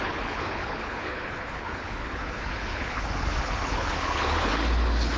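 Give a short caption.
Road traffic noise.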